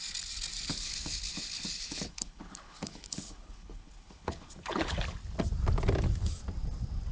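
Water splashing as a hooked bass fights on fly line at the surface beside a kayak, with a run of light clicks; the splashing is loudest about five to six and a half seconds in.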